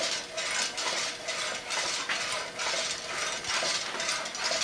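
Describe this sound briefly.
Homemade gravity wheel spinning, its metal arms and the pulley wheels riding the slides clicking and rattling in a rapid, steady rhythm.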